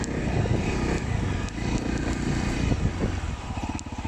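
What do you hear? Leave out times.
Dirt bike engine running at low speed on a rough trail, with frequent short knocks and rattles over the bumps.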